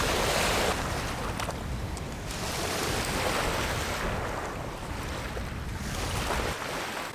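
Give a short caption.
Small lake waves washing onto the shore, with wind gusting over the microphone.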